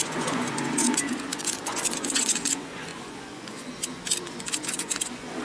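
Thin metal pick clicking and scraping against the steel ring gear and planet gears inside a DeWalt XRP cordless drill's planetary gearbox, working out old grease. Light clicks come in quick runs, in two spells a few seconds apart.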